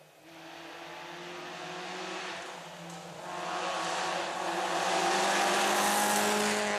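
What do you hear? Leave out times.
Rally cars passing at speed on a gravel stage, engines revving high and dropping back as they change gear and brake, with tyre and gravel noise. Several separate passes follow one another, each cut off abruptly.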